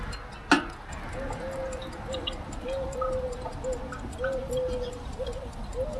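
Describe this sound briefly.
Water glugging out of an upturned bottle into the funnel of a recording rain gauge.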